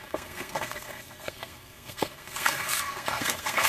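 Soft rustling of paper sticker sheets being leafed through by hand, with a few light ticks, quietest in the middle and a little louder near the end.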